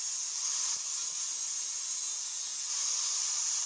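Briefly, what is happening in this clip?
Electric angle grinder with an abrasive disc grinding a steel axe head.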